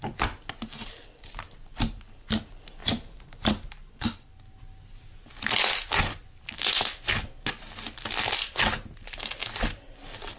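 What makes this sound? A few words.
slime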